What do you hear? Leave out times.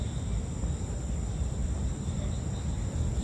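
Evening outdoor ambience: insects trilling steadily, over a stronger uneven low rumble.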